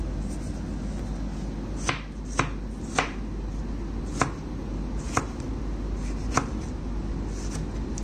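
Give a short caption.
A knife slicing through tomatoes on a plastic cutting board.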